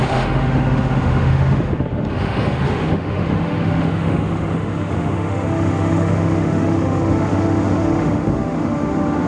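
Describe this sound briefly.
Komatsu PC400LC-6 excavator's six-cylinder diesel engine running steadily.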